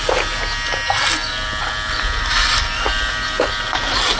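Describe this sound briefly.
Electric hair clippers running steadily and faintly as they cut short hair, with a few light clicks scattered through.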